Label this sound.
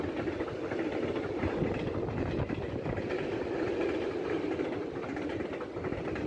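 freight train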